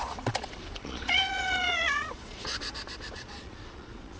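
A cat meows once, a drawn-out meow of about a second that drops in pitch at the end, starting a little over a second in. A short click comes just before it.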